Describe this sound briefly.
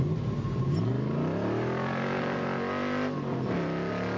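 A Shelby Cobra roadster's 347 cubic-inch Ford stroker V8 accelerates hard in an open cockpit, its pitch climbing, dropping at a gear change, and climbing again before settling to a steady cruise.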